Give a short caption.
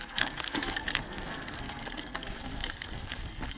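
Mountain bike riding over a rough dirt and rock trail: a constant rumble with many sharp knocks and rattles from the jolting, and wind on the microphone.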